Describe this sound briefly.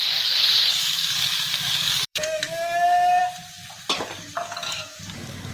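Fish frying in hot oil, a steady sizzle.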